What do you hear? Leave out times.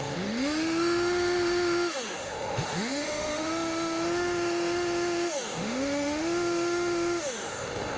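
Small two-stroke Stihl MS 170 chainsaw, running an aftermarket replacement engine, carving yellow pine. Its engine pitch drops sharply and climbs back again and again through the first two-thirds.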